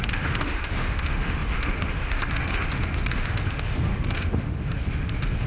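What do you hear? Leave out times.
Mountain bike ridden fast over rocky trail: wind rushing over the microphone, with the tyres and frame rattling and knocking on the rocks in a steady stream of small clicks.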